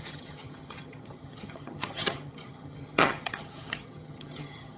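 A paper page of a paperback picture book being turned by hand: a few short rustles of paper, the loudest just after three seconds in.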